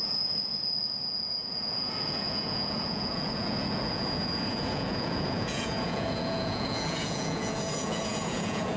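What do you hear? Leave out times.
Double-stack intermodal freight cars rolling past on a curve, with steel wheels squealing against the rail over the rumble of the train. There are several long, high, steady squeals that come and go at different pitches.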